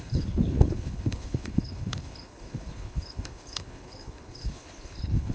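Crickets chirping steadily in short repeated pulses. Low rumbling comes and goes over them, strongest in the first two seconds and again near the end, with a few sharp clicks.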